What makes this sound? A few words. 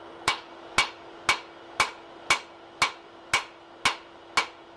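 hammer on anvil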